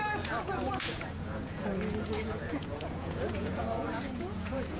Euphrasian Basilica, Poreč, Croatia - saturday noon
languages, steps and other voices ...